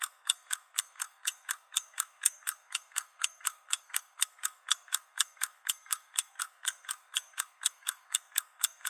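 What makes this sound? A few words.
ticking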